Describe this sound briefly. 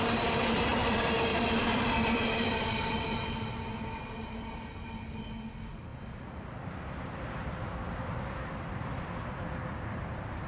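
Diesel freight locomotive's air horn blowing a grade-crossing signal: two long blasts.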